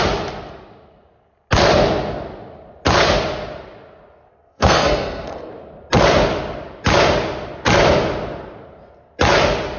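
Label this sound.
gunshot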